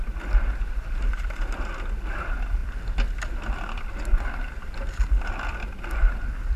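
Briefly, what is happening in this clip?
Rowing eight (8+) racing shell being rowed at race pace: oars clunk in their oarlocks and sliding seats roll on their tracks, making rhythmic knocks that repeat stroke after stroke over a steady rushing hiss and low rumble.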